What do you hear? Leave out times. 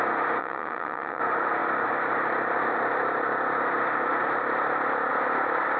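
Quad bike engine running at steady road speed, mixed with wind rushing over the onboard microphone.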